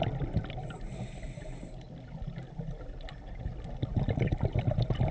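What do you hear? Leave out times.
Scuba diver breathing through a regulator: long stretches of bubbling exhaust bubbles alternate with shorter hissing inhalations, about two full breaths.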